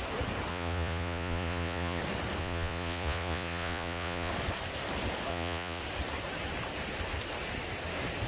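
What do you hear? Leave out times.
Small waves breaking and washing up the sand at the water's edge, a steady surf wash, with wind buffeting the microphone in low gusts.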